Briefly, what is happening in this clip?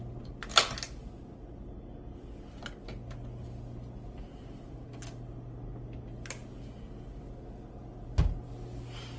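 Wooden kitchen cabinet doors being opened and shut.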